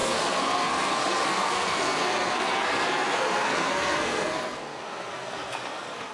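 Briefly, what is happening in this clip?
Peterbilt 520 garbage truck with a Heil STARR side-loader body pulling up close by, its engine running loud and revving up and down.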